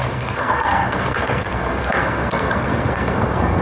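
Laptop keyboard keys tapped in an irregular run of light clicks as a password is typed.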